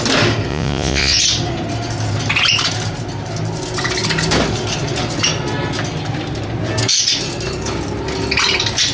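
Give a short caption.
A group of caged budgerigars chirping and chattering.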